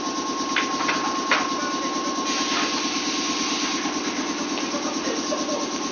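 Stationary electric commuter train at a platform, its on-board equipment running with a steady low pulsing hum and a thin steady tone. Two sharp clicks come about a second in, then a burst of air hiss for about a second and a half midway, typical of pneumatic doors opening.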